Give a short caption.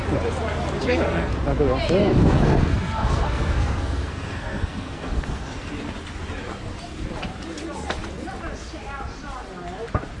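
A motor vehicle running in the street.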